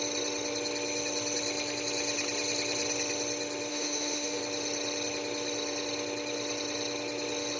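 Work Sharp sharpener's motor humming steadily while a steel plane iron, clamped in a roller honing jig, is ground on the spinning abrasive disc with a steady high hiss. The hiss stops near the end while the motor keeps humming.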